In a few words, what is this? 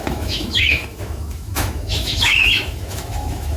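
spray bottle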